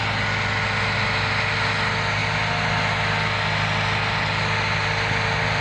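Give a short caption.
Diesel tractor engine running steadily under load, hauling a heavily loaded sugarcane trolley.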